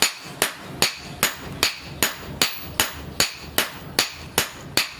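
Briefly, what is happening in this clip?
Hammer blows forging a red-hot steel knife blade on a steel post anvil.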